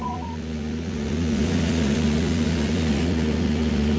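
A steady mechanical hum with a hiss over it, growing slightly louder during the first second or so.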